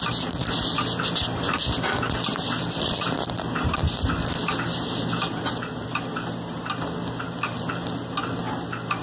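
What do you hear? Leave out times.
Brass clock movement ticking steadily and evenly as it runs with its wear plate turned over.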